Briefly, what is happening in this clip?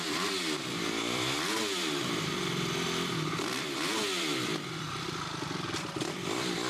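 Honda CRF250R four-stroke single-cylinder motocross bike revving up and down repeatedly as it is ridden.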